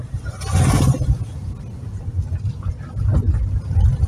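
Car driving slowly over a rough dirt forest track, heard from inside the cabin: steady low engine and road rumble, with a brief louder rush of noise about a second in.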